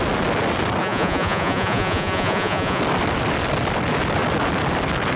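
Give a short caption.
Wind rushing over a phone microphone held out of a moving car's window, with road noise: a loud, steady roar.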